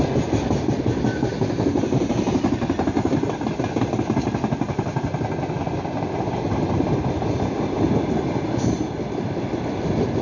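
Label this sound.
freight train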